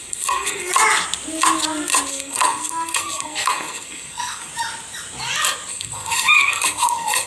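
Kitchen knife chopping green chillies on a wooden board: sharp chops about twice a second, stopping about three and a half seconds in.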